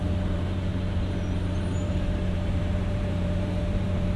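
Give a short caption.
The on-board diesel generator set of a Philippine National Railways 203-series car (KuHa 202-3) running at a constant speed: an even, unchanging machine hum with a deep drone.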